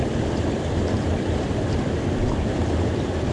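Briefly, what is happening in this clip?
Steady rush of water pouring over a small weir into a pool.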